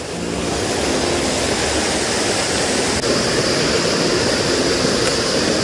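A small mountain creek tumbling over a little waterfall and rocks: a steady rush of water that grows a little louder about half a second in.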